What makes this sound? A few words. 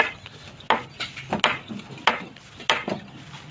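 knocks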